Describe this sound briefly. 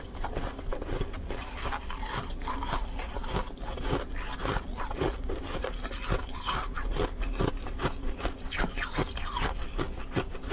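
Freezer frost crunching: fingers scraping and grabbing loose frost in a plastic tub, and teeth biting and chewing clumps of it, a dense continuous crackle of many small sharp crunches.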